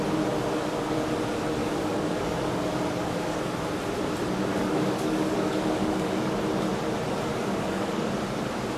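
Mixed choir singing a cappella, holding soft, slow sustained chords that change now and then, over a steady hiss of hall noise.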